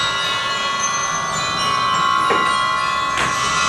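A steady, high electrical whine with a buzzing edge, made of many fixed tones, with two faint clicks about a second apart in the second half.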